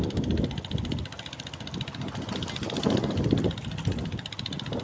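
Boat diesel engine running at a steady beat, with wind gusting on the microphone.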